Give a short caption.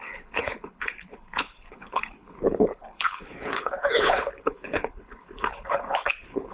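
Close-miked eating of braised snails: shells clicking against each other and against the fingers, the snail meat sucked out of the shells, and chewing.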